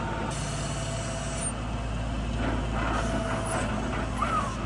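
Skid steer engine running steadily while its raised loader bucket tips and dumps a load of dirt, with a thin whine over the engine drone.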